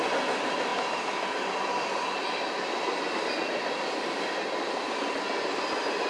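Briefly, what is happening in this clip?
Freight cars of a long manifest train rolling past: a loud, steady rumble and clatter of steel wheels on the rails, with thin, faint squealing tones from the wheels.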